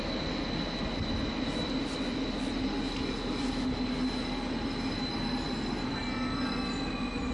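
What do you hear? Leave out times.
ODEG Stadler KISS double-deck electric train running slowly into the station, with a steady high squeal over a low electric hum.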